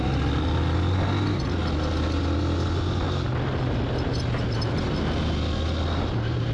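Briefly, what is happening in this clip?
Honda CB150F motorcycle's single-cylinder engine running while riding, its note shifting up and down with the throttle, over a steady rush of wind and road noise.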